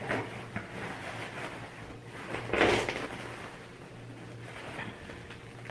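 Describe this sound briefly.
Paper towel rustling and being handled.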